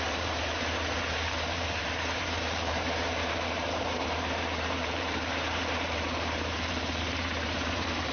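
HM Coastguard AgustaWestland AW189 search and rescue helicopter in flight: rotors and turbine engines running with a steady, loud thrum throughout.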